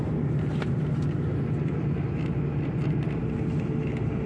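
Tour bus engine running with a steady, even hum, heard from inside the passenger cabin.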